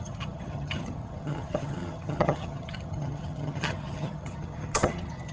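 Close-miked eating sounds: scattered chewing clicks and food being handled, with a sharper click about four and a half seconds in, over a steady low hum.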